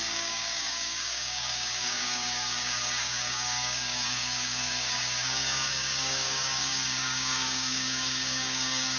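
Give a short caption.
A2212/13T 1000KV brushless outrunner motor driving a 10x4.5 inch propeller, throttled up.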